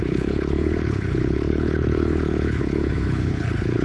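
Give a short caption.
SSR pit bike's small single-cylinder four-stroke engine running steadily while it is ridden through tall grass.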